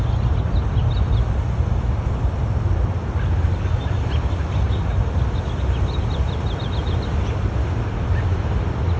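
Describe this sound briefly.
Outdoor ambience: small birds chirping faintly over a steady low rumble.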